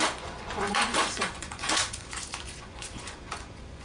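Small metal hardware being handled: a quick series of sharp metallic clicks and clatters, loudest about one and two seconds in, then fewer, lighter clicks.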